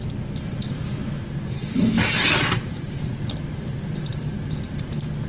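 Small metal and plastic parts of an electric can opener's cutter assembly handled by hand while a screw is fitted: a brief scraping rub about two seconds in, then a scatter of light clicks and ticks.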